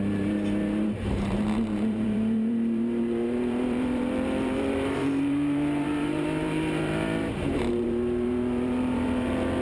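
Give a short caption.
BMW 325i racing car's straight-six engine heard from inside the cabin, pulling hard on track.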